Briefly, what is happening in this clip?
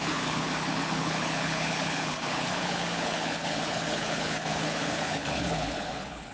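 Mercedes-Benz G500's V8 engine pulling through deep mud and water, its note rising and falling with repeated bursts of throttle.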